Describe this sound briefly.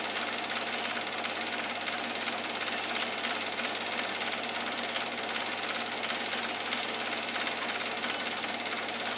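Cine film projector running, a steady mechanical clatter with a constant hum.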